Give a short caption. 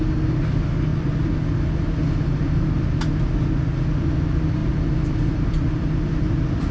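Steady cabin noise inside a Boeing 787-9 moving slowly on the ground.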